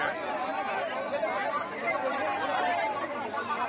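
Crowd chatter: many men talking and calling out at once, overlapping voices with no single speaker standing out.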